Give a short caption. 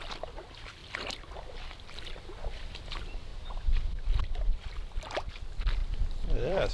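Legs wading through shallow swamp water, sloshing and splashing with each stride.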